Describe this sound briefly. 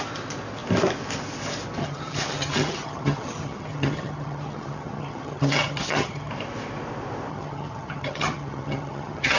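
Cardboard box and shredded paper filler being rummaged through by hand, with scattered sharp knocks and clicks as coins are picked out and set down on a wooden tabletop.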